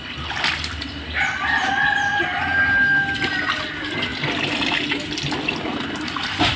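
A rooster crows once, a long held call starting about one and a half seconds in. Under it, low sloshing and splashing as a person wades in shallow muddy water and drags a hand net through it.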